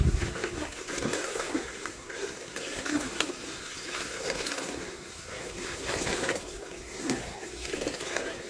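Pigeons cooing faintly and intermittently, with light scattered footfall clicks. A brief low rumble on the microphone in the first half-second is the loudest thing.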